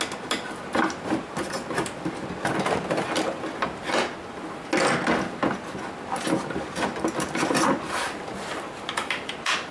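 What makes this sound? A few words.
electric screwdriver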